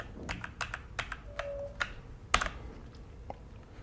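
Typing on a Logitech G413 mechanical keyboard: a quick run of keystroke clicks for about two and a half seconds, then a couple of single key taps.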